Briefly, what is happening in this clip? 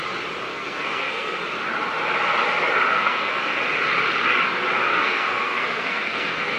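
Royal Navy Westland Sea King rescue helicopter's rotor and twin turboshaft engines running as it lifts off and flies away low.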